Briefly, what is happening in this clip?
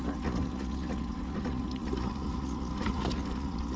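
Fishing boat's motor running steadily at trolling speed, with water noise and a few light knocks.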